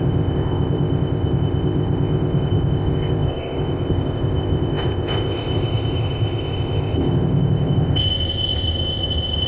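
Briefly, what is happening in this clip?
Taiwan Railway commuter electric multiple unit running, heard from inside the car by the door: a steady low hum with rolling noise.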